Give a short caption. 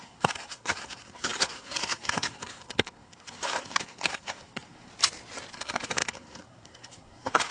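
Long-handled shovel digging in a hole of soil: a run of irregular gritty scrapes and crunches as the blade is worked into the dirt.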